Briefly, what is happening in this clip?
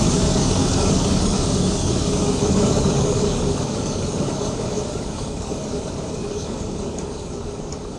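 Electric rack-railway train passing close by on the next track, heard from a moving carriage.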